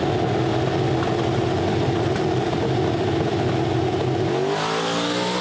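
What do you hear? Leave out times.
Drag-strip engines. A pickup truck's engine revs up as it leaves the line and fades away.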